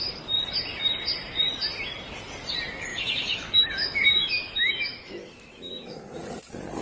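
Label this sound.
birds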